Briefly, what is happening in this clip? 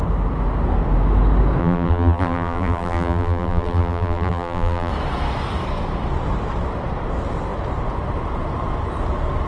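City street traffic: cars and trucks running close by, a steady low rumble with no single event standing out, heard from a moving bicycle in the traffic lane.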